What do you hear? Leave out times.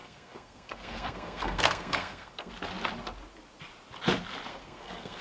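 Peeled logs knocking and scraping against each other as a log is worked up onto the top of a log wall: a series of sharp wooden thunks.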